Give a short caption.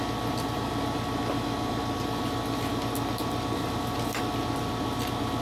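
Wall air conditioner humming steadily.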